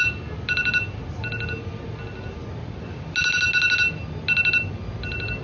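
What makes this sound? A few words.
phone alarm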